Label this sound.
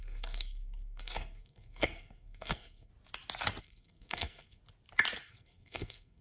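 slime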